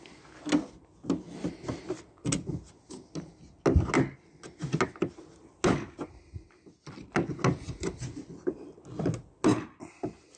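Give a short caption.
Plastic tool case being closed and handled.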